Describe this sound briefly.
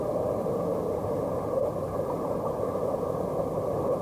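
Underwater swimming-pool ambience.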